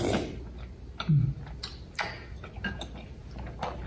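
A short slurp of glass noodles sucked in from chopsticks, then close-up chewing with a few sharp, scattered wet mouth clicks.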